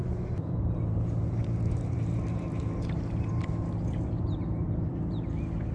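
A steady low engine drone, like a motor running at a distance, with its pitch shifting slightly about half a second in.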